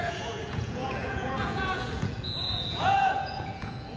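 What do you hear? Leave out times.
Basketball bouncing on a hardwood gym floor.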